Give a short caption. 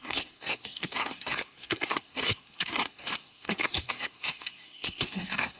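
A metal digging bar and a narrow long-handled spade strike and scrape into stony soil while digging out a post hole.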